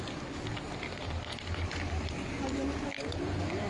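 A motor vehicle's engine running close by, a steady low rumble in street noise, with faint voices in the background.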